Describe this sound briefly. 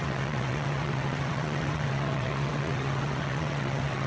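Steady low mechanical hum with an even hiss over it, unchanging throughout, with no distinct knocks from the kettlebell.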